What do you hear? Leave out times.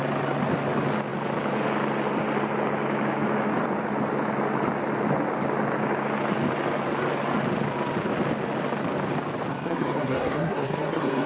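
Rescue helicopter hovering overhead, its rotor and engine running steadily: a constant low hum under a loud rushing noise.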